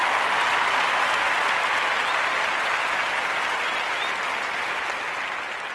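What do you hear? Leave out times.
Crowd applauding.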